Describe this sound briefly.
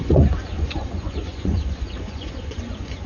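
A few scattered, faint chicken clucks and short bird chirps over quiet room tone.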